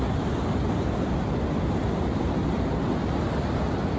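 Ocean surf breaking and washing up the beach, a steady rush with no distinct crashes, with wind buffeting the microphone underneath.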